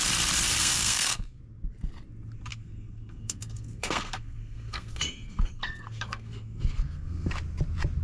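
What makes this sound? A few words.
power tool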